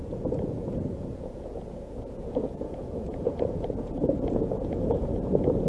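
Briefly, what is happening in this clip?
Nissan Qashqai driving on a rough dirt and stone track: a steady low rumble of tyres and running gear, with scattered knocks and clicks as it goes over stones.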